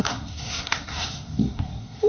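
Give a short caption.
Telephone ringback tone of an outgoing call.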